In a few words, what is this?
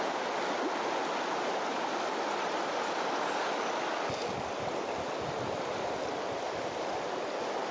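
river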